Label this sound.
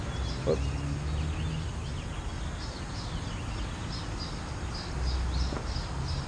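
bird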